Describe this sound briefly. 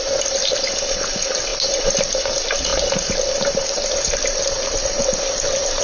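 Thin stream of tap water running steadily from a faucet into a sink basin, a steady hiss with a faint steady tone underneath and scattered light ticks.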